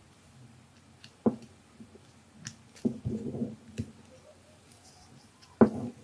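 A few sharp clicks and light taps of a small flat screwdriver against the plastic shell of a folding car remote key and its coin-cell battery, over near silence. The loudest clicks come about a second in and near the end.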